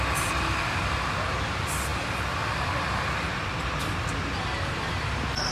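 Steady outdoor background rumble with a few faint ticks. Near the end a single high, steady insect trill starts up.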